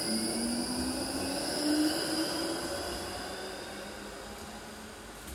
Sound effects > Vehicles
tram rain 17
motor, rain